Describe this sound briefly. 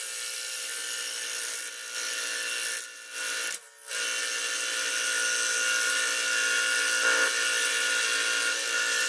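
Scroll saw running and cutting lengthwise through a wooden strip: a steady motor hum under the rasp of the reciprocating blade in the wood.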